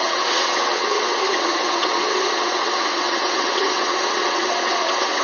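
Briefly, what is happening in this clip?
Potter's wheel running steadily with a low mechanical hum as it spins.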